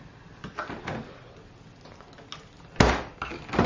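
Fridge door on a small fridge-freezer being pulled open by hand. There is a sharp clunk about three seconds in, then a softer knock and rattle as the door swings open, with a few light clicks before.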